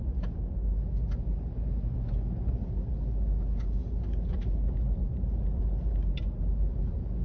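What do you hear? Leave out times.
Cabin sound of a 2018 Toyota 4Runner Off Road driving fast on a gravel road: a steady, loud, low rumble of tyres and drivetrain, with scattered sharp clicks.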